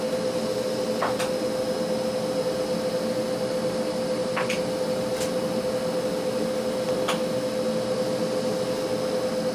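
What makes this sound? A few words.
ultrasound machine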